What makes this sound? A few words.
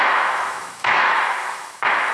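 flamenco footwork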